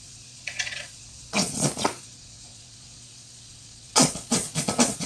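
Nearly empty plastic squeeze bottle of barbecue sauce sputtering as the last of the sauce is squeezed out: one short sputter about one and a half seconds in, then a quick run of sharp sputters and taps near the end.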